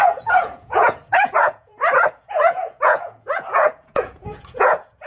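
Dogs in a wooden-and-wire kennel giving a rapid run of short barks, about two to three a second, while being fed pieces of food through the slats.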